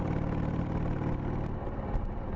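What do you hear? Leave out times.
A 2000 Harley-Davidson Sportster 883's air-cooled Evolution V-twin running through tapered mufflers with the baffles fitted while the bike is ridden along a road. The engine note steps up and down in pitch several times as the revs change.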